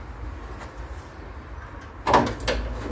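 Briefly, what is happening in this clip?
Irregular clicks, clinks and knocks of tools and metal parts as a Viessmann Vitodens 100 combi boiler is taken apart to get at its main heat exchanger.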